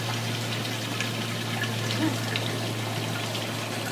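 A steady low hum under an even hiss like running water, with a few faint ticks.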